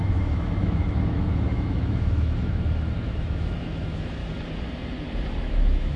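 Low, steady vehicle rumble, swelling briefly near the end.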